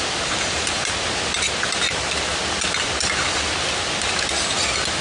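Eating sounds: a metal spoon clinking and scraping in a stainless-steel bowl, giving irregular sharp clicks and clinks, some with a short ring, over a steady outdoor background hiss.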